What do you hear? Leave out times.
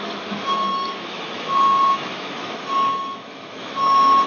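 Reversing beeper of a radio-controlled logging truck's sound module.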